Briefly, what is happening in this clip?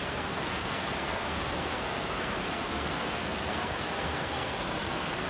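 Small mountain-stream waterfall.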